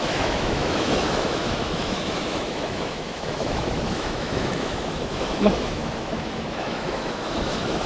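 Choppy water washing onto the bank, with wind buffeting the microphone. A short knock sounds about five and a half seconds in.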